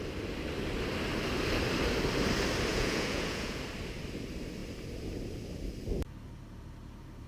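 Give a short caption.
Ocean surf breaking on the beach, with wind buffeting the microphone.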